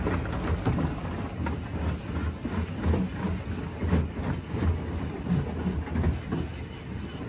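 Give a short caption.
Jaw crusher running and crushing rock.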